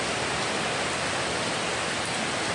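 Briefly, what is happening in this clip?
Heavy monsoon rain falling on floodwater.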